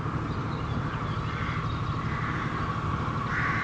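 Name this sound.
crow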